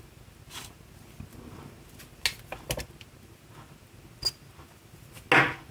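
Light clicks and taps of hard objects being handled, with one louder knock about five seconds in.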